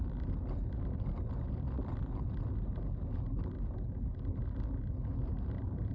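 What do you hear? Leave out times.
Vehicle driving along a gravel lane, heard from the dashboard inside the cabin: a steady low rumble of engine and tyres with scattered faint clicks.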